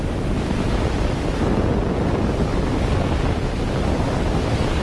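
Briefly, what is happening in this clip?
Loud, steady rush of freefall air blasting over a skydiver's camera microphone.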